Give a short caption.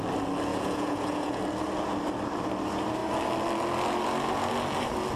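Onboard sound of an asphalt modified race car's V8 engine running on track.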